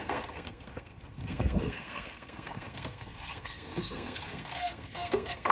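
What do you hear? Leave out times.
Muffled voices and outdoor background noise.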